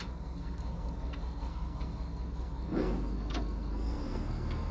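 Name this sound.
boat engine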